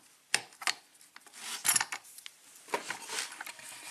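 A metal lock cylinder and hand tools being handled on a workbench: scattered sharp clicks and knocks, with a short stretch of rubbing about three seconds in.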